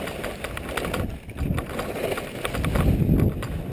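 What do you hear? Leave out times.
Wind rushing over an action camera's microphone during a fast run down a snow slope.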